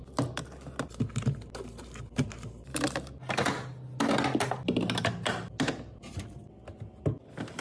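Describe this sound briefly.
Glass jars, cans, vegetables and plastic containers being set down and slid into place on refrigerator shelves, door bins and the crisper drawer.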